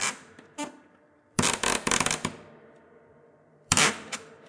Piano Destruction - Squeak 3
Wooden shards of a partially destroyed piano being jiggled to produce a squeaking sound. Recorded close so less of the room is heard. Recorded in 2001.